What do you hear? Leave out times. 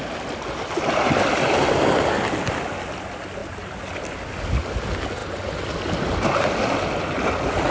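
Wind rumbling on the microphone in gusts.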